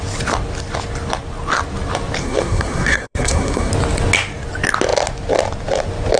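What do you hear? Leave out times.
Close-up crunchy biting and chewing of hard white pieces of food.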